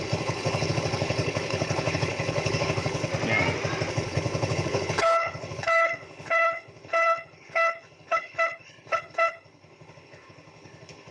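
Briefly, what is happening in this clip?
A scooter engine idling.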